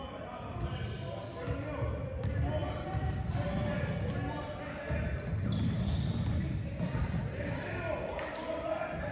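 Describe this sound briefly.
Basketball bouncing on a hardwood gym floor during a game, with voices of players and spectators calling out and echoing in the large gym.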